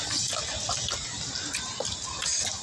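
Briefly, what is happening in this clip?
Children chewing mouthfuls of rice and meat eaten by hand: faint wet mouth sounds with scattered small irregular clicks and smacks.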